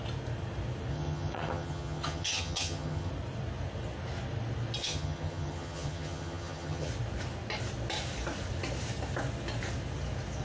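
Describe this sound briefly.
Clinks and knocks of cookware being handled, a wooden spoon working chicken pieces in a pot among them.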